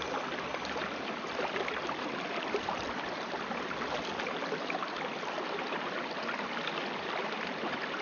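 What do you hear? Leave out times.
Mountain stream flowing: a steady rush of running water, broken by three sharp clicks spread through it.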